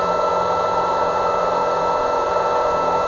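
Turnigy G-25 870KV brushless outrunner motor spinning a Master Airscrew 10x7 propeller at a steady low throttle on a thrust test, a steady electric whine over propeller wash.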